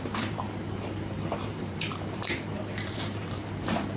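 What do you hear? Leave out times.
Close-up mouth sounds of eating pork curry with rice.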